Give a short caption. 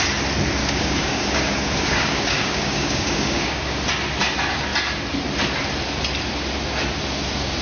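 Meat sizzling on a tabletop Korean barbecue grill, a steady crackling hiss over a low steady hum, with a few scattered clicks.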